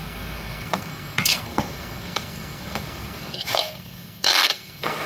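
Several sharp clicks over the first four seconds, then a short scraping rush of dry rice husks and ash being stirred by hand.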